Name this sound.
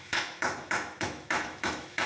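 hammer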